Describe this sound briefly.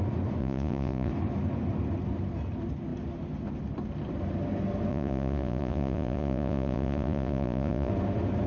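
Car engine and road noise heard from inside the cabin while driving.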